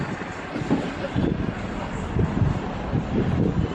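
Wind gusting on the microphone over the steady noise of road traffic.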